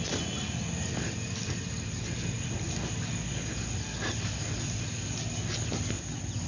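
Insects chirring in a steady, high, thin drone, with a few faint soft clicks of movement and a low rumble underneath.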